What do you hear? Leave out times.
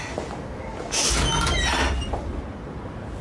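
A door being opened with a scraping rattle.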